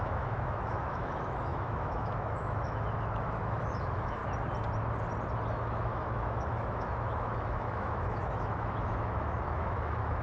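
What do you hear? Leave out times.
Steady outdoor background noise: a continuous low rumble with a faint steady hum, and scattered faint bird chirps.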